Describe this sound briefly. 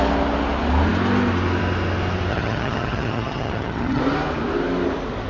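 Car engines running in slow street traffic.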